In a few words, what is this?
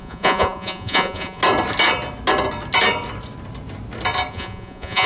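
socket wrench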